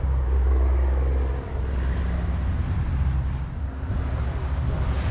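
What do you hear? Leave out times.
A car engine running with a steady, loud low rumble.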